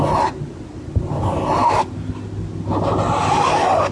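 Three faint soft scraping strokes of a small squeegee drawn across a stencil on a painted board, smoothing the paint through it.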